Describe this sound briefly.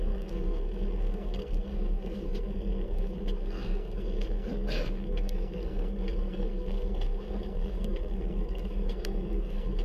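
Steady, loud rumble of wind and riding noise on the microphone of a camera carried on a bicycle during a climb.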